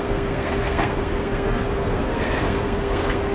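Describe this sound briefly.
Steady hum of a large ship's machinery, a single unchanging tone over a low rumble, with wind noise on the microphone.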